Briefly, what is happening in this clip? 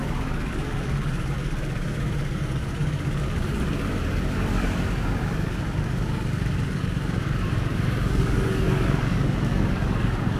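City street traffic.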